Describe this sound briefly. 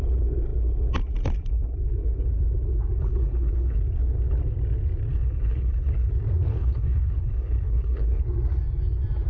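Heavy, steady wind rumble buffeting the camera's microphone during a bike ride, mixed with road and tyre noise, with a few light clicks.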